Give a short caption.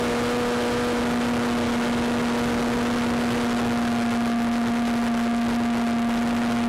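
Electric motor and propeller of a Tidewater RC seaplane, heard up close from its onboard camera in flight: a loud, steady buzzing drone over a rush of air noise.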